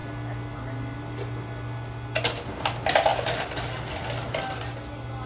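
Ice dropping from a soda fountain's chute into a plastic cup: a burst of rattling clatter about two and a half seconds in, with a single click near the end, over a steady low machine hum.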